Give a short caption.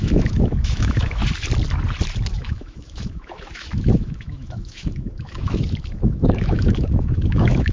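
Wind buffeting the microphone in uneven gusts, with irregular splashing and sloshing of shallow water as people wade.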